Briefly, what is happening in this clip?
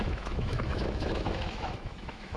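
Wind buffeting the microphone over the rattle and rumble of a mountain bike's tyres, frame and chain on a rough dirt trail during a fast downhill run.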